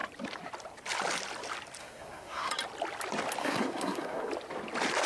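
Water splashing and sloshing against the boat's side in two swells, the second longer and louder, while a hooked shark is brought alongside at the surface. A few sharp clicks are mixed in.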